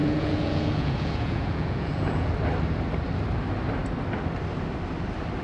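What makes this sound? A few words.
vehicle engine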